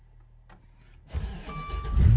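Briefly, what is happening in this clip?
Dodge Viper GTS's 8.4-litre V10 cold-starting after sitting all winter.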